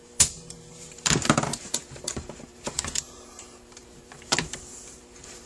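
Irregular sharp metallic clicks, taps and scrapes of hand tools and parts against a Rochester Quadrajet carburetor's body as it is taken apart by hand, with a busier clatter about a second in.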